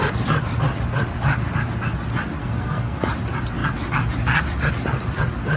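German Shepherd Dog panting steadily with her tongue out, about three breaths a second, over a steady low background hum.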